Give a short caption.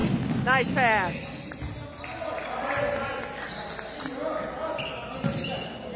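Basketball game in a gym: the ball bouncing on the court amid the chatter of players and spectators, with bursts of high sneaker squeaks.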